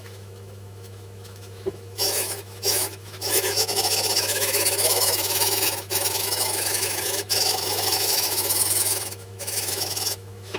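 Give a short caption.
Sharpening stone on a guided-rod jig stroked repeatedly along a kitchen knife's edge, making a scraping rasp. It comes in two long runs, with a few sharp clicks between them.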